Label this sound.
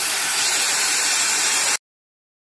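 hiss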